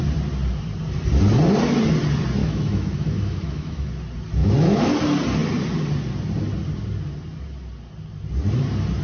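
1986 Corvette's 5.7-litre V8 through a Monza exhaust with the muffler deleted, two straight pipes feeding four tips, idling and revved three times, about one and a half, four and a half and eight and a half seconds in, each rev rising then falling back to idle.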